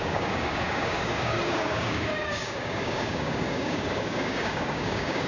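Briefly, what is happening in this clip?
Class 66 diesel locomotive with its EMD two-stroke V12 growing louder as it approaches at speed.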